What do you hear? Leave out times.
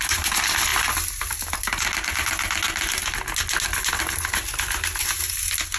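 Light clicks and scraping as small parts of a die-cast model car are handled and pried apart.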